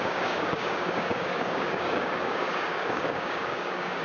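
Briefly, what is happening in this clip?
Loram rail grinder train working the rail: a loud, steady grinding rush from its grinding stones and engines, with faint scattered ticks.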